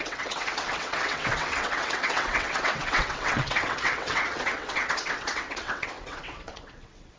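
An audience clapping, the applause fading away over the last couple of seconds.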